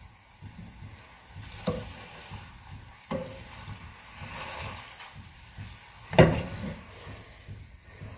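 Eggs sizzling faintly in a frying pan as a spatula stirs them, with a few sharp knocks of the spatula against the pan, the loudest about six and a half seconds in.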